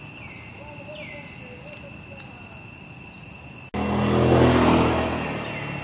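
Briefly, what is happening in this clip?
Outdoor ambience of insects buzzing steadily at two high pitches.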